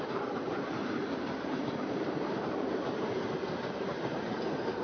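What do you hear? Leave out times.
ER9M electric multiple unit passing close by, its wheels rolling and clattering over the rails in a loud, continuous rumble.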